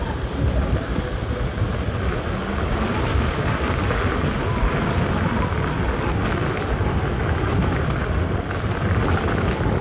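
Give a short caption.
SpeedSavage S11 electric scooter rolling over brick-paved streets.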